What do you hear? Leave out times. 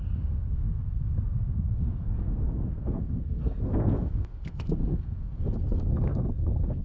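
Footsteps and rustling from walking through grass and scrub, with wind buffeting the camera microphone.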